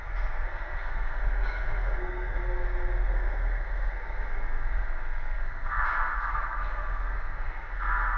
Utena, Lithuania, temporary fence
at the construction of new supermarket. the teritory surrounded by temporary metalic fence, so, after some time, this sound will disappear in reality. contact microphones on two different segment of fence creates interesting and horrifying effect